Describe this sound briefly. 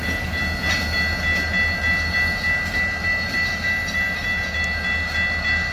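EMD GP38-2 and GP40-2L diesel locomotives rumbling as they move a string of autorack cars through a crossing, the rumble slowly easing as they draw away.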